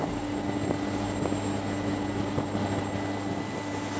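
A steady low drone: a constant hum with a faint rushing noise over it, unchanging throughout.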